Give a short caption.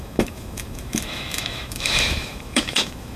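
Dry-erase marker working on a whiteboard: scattered sharp taps and clicks of the marker and its cap.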